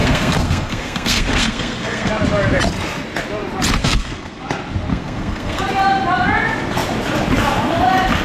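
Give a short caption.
Voices of players calling out in the background, with sharp clacks scattered through.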